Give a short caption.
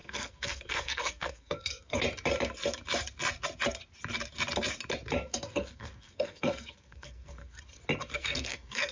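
A metal gearbox casting clinking and knocking against a glass bowl as it is turned and scrubbed in paraffin, with a faint ringing.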